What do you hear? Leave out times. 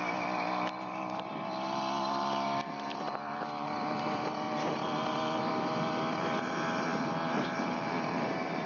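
A 66cc two-stroke bicycle engine running under load while the bike is ridden.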